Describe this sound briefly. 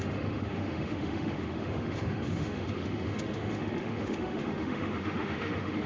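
Container freight train (a TECO) rolling steadily across a viaduct: the long rake of container wagons makes a steady rolling noise with occasional faint clicks.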